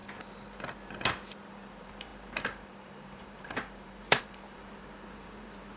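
A 5 mm pricking iron in a hand press punching stitching holes through leather onto an acrylic plate: several sharp clicks at irregular intervals, the loudest about four seconds in, over a faint steady hum.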